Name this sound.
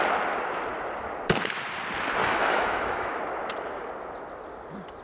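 gunshot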